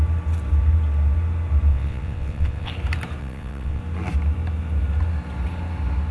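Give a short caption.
Steady low hum of a Dominaero fogponics unit running, its ultrasonic fogger making nutrient fog.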